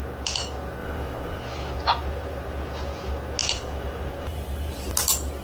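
Computer mouse clicking four times, roughly every one and a half seconds, the last a quick double click, over a faint steady low hum.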